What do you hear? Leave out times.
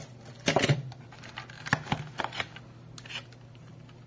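Hands unpacking small white plastic alarm parts and paper packaging: rustling and crinkling with scattered sharp clicks.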